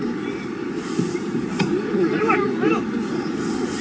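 Ambience at a football match: distant voices calling out across the pitch over a steady low rumble, with a short sharp click near the middle.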